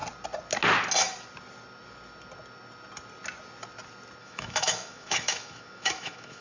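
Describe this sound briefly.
Scattered clicks, taps and knocks of a screwdriver working the screws and hands lifting the cover off a UHF CB radio's case, with loose screws clattering on the bench.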